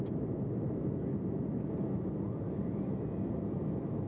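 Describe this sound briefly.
Steady cabin noise inside a Bombardier CRJ regional jet in flight: a continuous rush of airflow with the hum of its rear-mounted turbofan engines.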